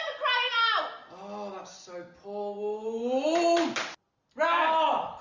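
A few people exclaiming in excitement, with no clear words: short shouts, a long drawn-out rising 'ooh', a sharp slap of hands about three and a half seconds in, then a loud cheer near the end.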